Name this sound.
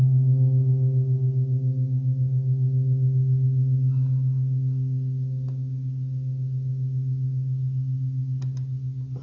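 drone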